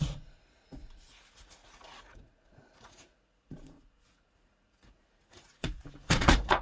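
Paper and cardstock rustling and sliding on a tabletop. About five and a half seconds in there is a louder clatter of handling as a paper trimmer is set down with a sheet of patterned paper.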